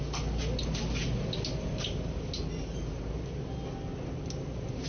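Very hot cooking oil in a wok giving off scattered pops and crackles, irregular and several a second, growing sparser after about halfway.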